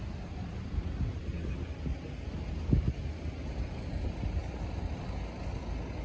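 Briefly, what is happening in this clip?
City street ambience: a steady low rumble of road traffic.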